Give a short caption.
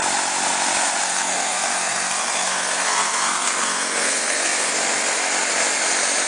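JetCat PHT2 model turbine of a scale Alouette II radio-controlled helicopter running steadily at flying power while the model hovers. The sound is a jet whine with a constant high whistle over rushing exhaust and rotor noise, and some of its tones drift slightly up and down as the model moves.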